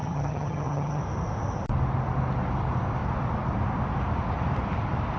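Steady outdoor background noise: a low rumble and hiss like distant road traffic or wind, with a brief break about one and a half seconds in and a short chirp right at the end.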